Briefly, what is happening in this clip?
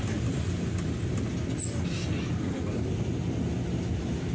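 Cabin noise inside a Hino RK8 R235 diesel bus on the move: a steady low rumble of engine and road noise.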